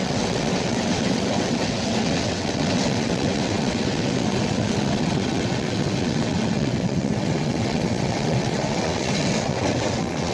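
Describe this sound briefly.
Loud, steady running noise of a moving passenger train's wheels on the rails, heard at an open coach window, while a goods train's wagons pass close alongside on the next track.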